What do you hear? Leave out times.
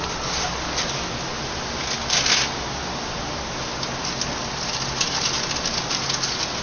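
Hot oil in a deep fryer sizzling and crackling as a coated hot dog on a stick is lowered in, in hissing spells over a steady low hum.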